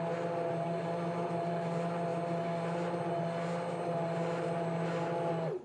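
iCook immersion blender motor running at a steady speed with a steady hum, its blades churning thick tomato sauce in a deep pot. It switches off just before the end.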